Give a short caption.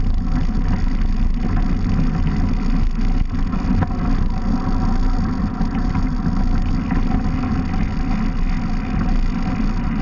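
Steady low rumble of wind buffeting the microphone of a bike-mounted camera, mixed with the mountain bike's knobby tyres rolling over snow, during a fast descent.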